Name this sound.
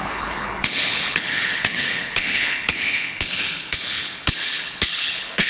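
hammer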